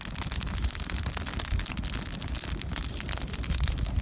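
Burning scrap limbs and brush, crackling with many sharp, irregular pops and snaps.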